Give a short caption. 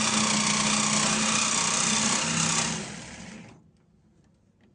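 Reciprocating saw cutting through a car's inner wheel-well sheet metal.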